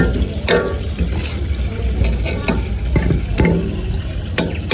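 A perforated metal skimmer knocking and scraping against the kazan and a serving plate as plov is dished out. There are four sharp clinks, the loudest about three and a half seconds in, over a low steady rumble.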